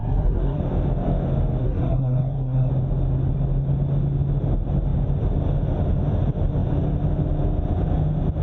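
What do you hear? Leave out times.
A road vehicle's engine running steadily on the move, its pitch stepping up and down as the gears change.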